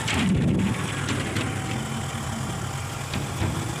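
Steady low rumble of a motor vehicle's engine, with a brief louder burst of noise about half a second in.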